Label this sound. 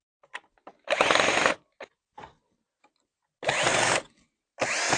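cordless drill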